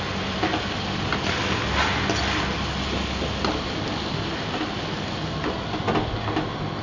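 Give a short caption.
Chicken frying in a large aluminium kadai with a steady sizzle, while a plastic spatula stirs and scrapes against the pan in irregular clicks.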